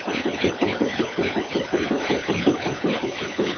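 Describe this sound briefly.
Engine lathe turning a steel bevel pinion blank, the cutting tool facing it and throwing off curling blue chips: a steady machining sound with a fast, even pulsing.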